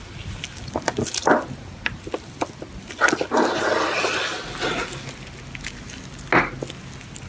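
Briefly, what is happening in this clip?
Crumbled soap crushed and squeezed between the hands: scattered sharp crunches and cracks.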